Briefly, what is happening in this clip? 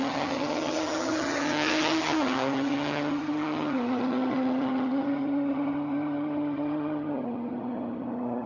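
Drag race cars launching hard off the starting line and accelerating away down the strip, engine pitch climbing and dropping back at each of several upshifts.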